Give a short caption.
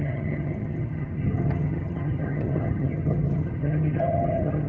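Road and engine rumble inside a moving car, swelling a few times over bumps, with the car radio's talk station playing low underneath.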